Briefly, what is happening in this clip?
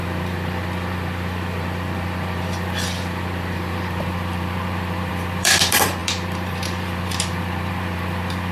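Makeup brush knocking and clattering against a ceramic bathroom sink as a cat bats it around: a dozen or so sharp clicks at irregular intervals, some in quick pairs. A steady low hum runs underneath.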